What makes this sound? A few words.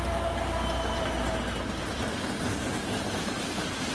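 freight train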